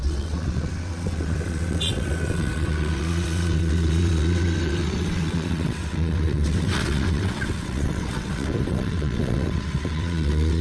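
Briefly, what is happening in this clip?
Komatsu PC210 hydraulic excavator's diesel engine running under load, its note swelling and easing several times as it digs and swings, with a few sharp knocks and scrapes of the steel bucket in dirt and stones.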